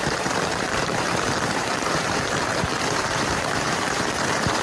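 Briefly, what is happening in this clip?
Heavy rain falling, a steady hiss thick with the patter of drops on wet ground and roofs.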